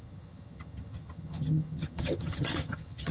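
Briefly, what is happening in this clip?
Kitchenware being handled on a glass-top electric stove: a few sharp clicks and knocks.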